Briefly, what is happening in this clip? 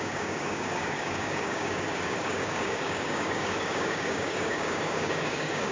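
Steady railway train noise.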